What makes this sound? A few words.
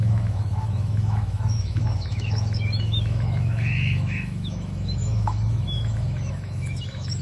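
birds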